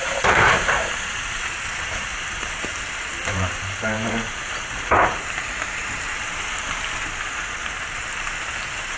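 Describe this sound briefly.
Saltfish, onion and tomato frying in a non-stick pan with a steady sizzle while the food is stirred.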